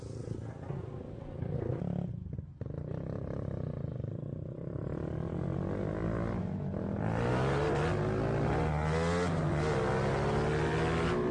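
Honda GTR 150's single-cylinder engine accelerating under a rider: the revs climb, break off briefly at the gear changes made through the quick shifter, and climb again. There is a sharp drop near two and a half seconds in, and the engine runs louder through repeated rising pulls in the second half.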